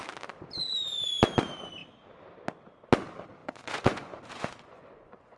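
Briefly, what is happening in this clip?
A Nova Piranha 40-shot, 22 mm firework battery firing: a rapid, uneven run of sharp launch bangs and star bursts going off overhead.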